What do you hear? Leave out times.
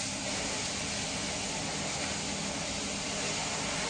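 Steady hum and even hiss of an air compressor supplying a gravity-feed spray gun during spray painting.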